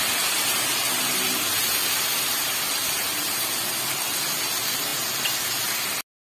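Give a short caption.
Hot chicken broth sizzling and bubbling in a pan of toasted basmati rice and orzo: a steady hiss that slowly fades.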